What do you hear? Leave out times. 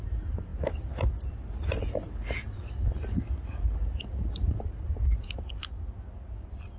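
Macaques eating vegetables and fruit.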